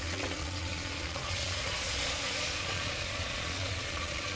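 Sliced onions and freshly added garlic-ginger paste sizzling in hot oil in an aluminium pot: a steady frying hiss.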